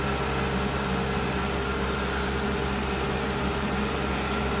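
Kubota Grand L4760 tractor's four-cylinder diesel engine running steadily under load, driving a front-mounted snowblower through deep snow, heard from inside the closed cab as an even drone.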